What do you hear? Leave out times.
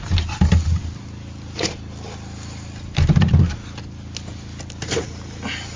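Split firewood being loaded by hand into a brick stove's firebox: logs knocking and scraping against each other and the opening, with a few dull thumps.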